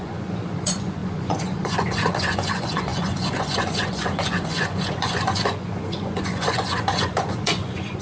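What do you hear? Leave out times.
Steel spoon stirring thick rice-and-coconut batter in a steel bowl, scraping and clinking against the sides. There are a few sharp knocks of spoon on bowl.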